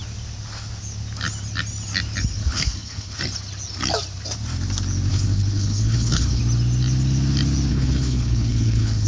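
Pigs making short, sharp calls. About five seconds in, a Suzuki 4x4's engine comes up under load and runs steadily as it tows the pig pen across the grass.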